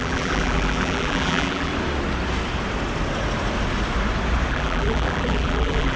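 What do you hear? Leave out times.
Busy street traffic.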